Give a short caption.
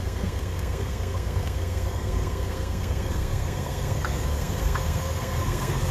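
Diesel engine of a Freightliner Cascadia semi truck idling steadily in neutral, heard from inside the cab as a continuous low rumble.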